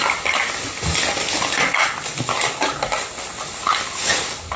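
Irregular rustling and crinkling of plastic toy packaging being handled, with scattered small clicks and crackles.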